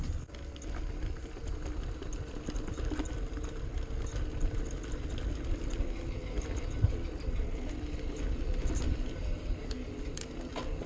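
Mountain bike riding a dirt trail: a steady low rumble of tyres and wind, with scattered sharp clicks and rattles as the bike goes over roots and rocks.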